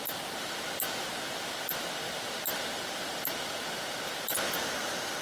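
Computer mouse clicking: about six short, sharp clicks, roughly one a second, with a quick double click near the end, over near silence.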